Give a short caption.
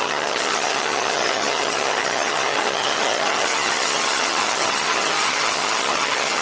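Crankshaft pin milling machine cutting: a steady, dense machining noise with faint whining tones that come and go.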